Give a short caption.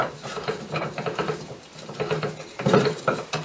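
Home-made rise-and-fall crank on a Startrite Bantam drill press, turned by hand: the wooden gear wheel and lifting mechanism click and rattle irregularly as the motor and head are moved up and down.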